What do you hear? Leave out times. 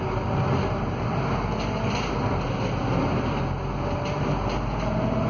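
Cabin sound of a Scania K320UA articulated bus under way: its five-cylinder Scania DC09 diesel running steadily, with road noise and a faint whine rising and falling from the hub-reduction rear axle.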